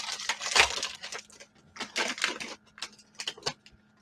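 Foil wrapper of a trading-card pack crinkling as it is torn open and the cards pulled out, in quick rustling bursts, busiest in the first second and a half.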